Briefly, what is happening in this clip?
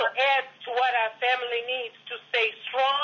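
Speech only: a voice talking continuously over a telephone line, sounding thin and narrow.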